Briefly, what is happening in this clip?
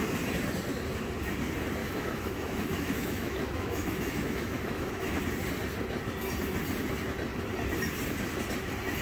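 Freight train's tank cars rolling past close by: a steady, loud rumble of steel wheels on the rails, with a repeating clickety-clack as the wheels pass over the track joints.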